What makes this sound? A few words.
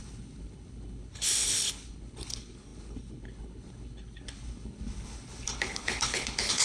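pliers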